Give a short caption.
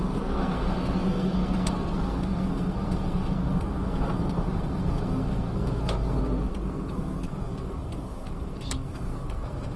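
Kei van driving on a wet road, heard from inside the cabin: a steady drone of engine and tyre noise.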